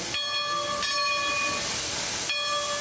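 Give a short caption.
Steam locomotive venting steam with a steady loud hiss.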